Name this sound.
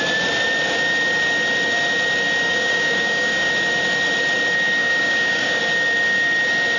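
vacuum cleaner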